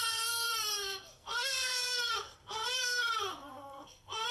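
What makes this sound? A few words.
voice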